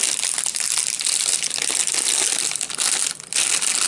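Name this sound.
chip bag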